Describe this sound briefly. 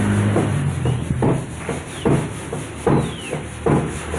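Rhythmic hand-tool work on car bodywork.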